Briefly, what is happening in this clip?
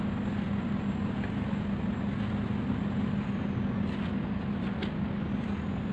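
A steady mechanical hum and hiss, with a few faint taps and scrapes of a plastic spatula folding batter in a plastic mixing bowl.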